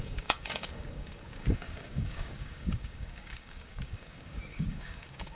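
Wind rumbling on the microphone, with a few sharp metallic clicks of a wire-mesh spider strainer against an aluminium kadai as fried chicken pieces are lifted out of the oil.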